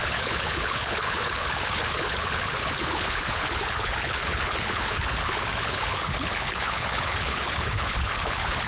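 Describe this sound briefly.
Muddy water flowing steadily along a narrow ditch out of a culvert, with a few small knocks and splashes scattered through it as a person wades in the flow and pulls at debris.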